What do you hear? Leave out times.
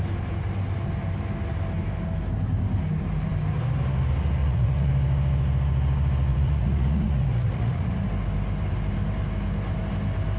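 Scania K310IB coach under way, heard from inside the passenger cabin: a steady low rumble from the rear-mounted engine and the road.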